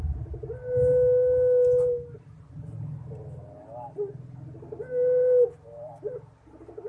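Puter pelung dove cooing: three drawn-out coos, each held level on one pitch, the last starting near the end. A few short, softer notes come between them. The strain is kept for this long coo, likened to a person crying.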